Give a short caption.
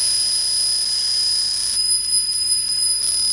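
Galvo laser engraver marking and cutting paper: a steady high-pitched whine with three short breaks and one stretch at a different pitch.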